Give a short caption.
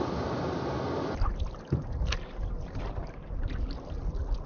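Wooden canoe paddle strokes dipping and swishing through calm lake water, with irregular splashes and drips over a low rumble.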